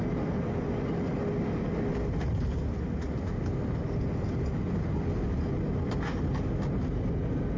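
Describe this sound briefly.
Cabin noise of an Airbus A320 landing: steady jet engine and airflow noise with a held hum.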